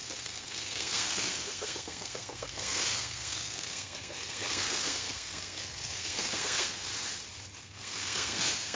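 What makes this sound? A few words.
dry leaves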